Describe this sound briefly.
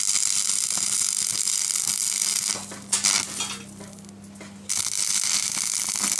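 Stick (arc) welding a steel door hinge to a steel frame.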